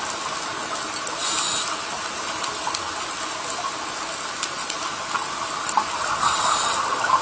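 Underwater ambience picked up by a diving camera: a steady wash of water noise with scattered faint clicks, cutting in just after a brief silence. Two short high hisses come about five seconds apart.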